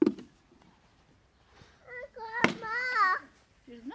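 A toddler's high-pitched, wordless vocalisation, wavering up and down for about a second and a half, in the second half. Earlier, about a quarter second in, a single short sharp thump.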